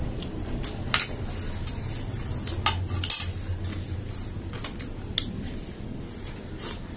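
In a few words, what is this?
cutlery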